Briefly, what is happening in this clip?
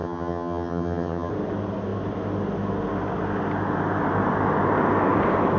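A passing motor vehicle.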